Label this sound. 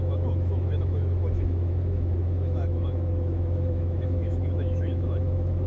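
car engine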